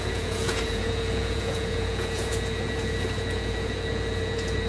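Steady hum with a hiss beneath it, with a few faint clicks as ravioli are taken from a plastic tray and dropped into a pot of boiling water.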